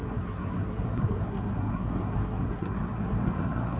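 Steady low rumble of engine and tyre noise heard from inside a moving car's cabin.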